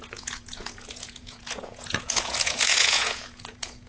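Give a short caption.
A person biting into and chewing a large crusty sandwich close to the microphone: crisp crunching and crackling chews.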